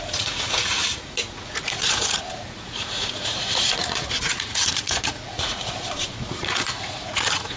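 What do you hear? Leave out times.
Paper muffin liners rustling and crinkling as they are set into a metal muffin tin.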